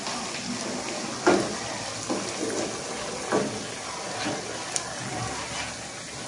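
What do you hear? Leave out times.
Sel roti, a ring of rice-flour batter, deep-frying in hot oil in a wok: a steady faint sizzling and bubbling, with a few light knocks.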